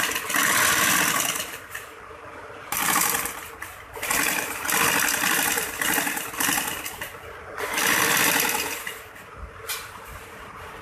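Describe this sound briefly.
Straight-stitch sewing machine running in several short runs with brief pauses between, sewing a long basting stitch along a lace-trimmed net edge.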